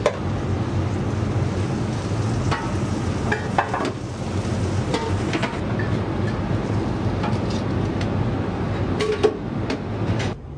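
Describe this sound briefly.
Busy ramen-kitchen noise: gyoza sizzling on a flat griddle over a steady low hum, with sharp clinks and knocks of metal ladles and bowls.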